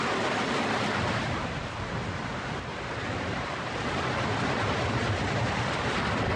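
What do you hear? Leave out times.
Ocean surf breaking on a sandy beach.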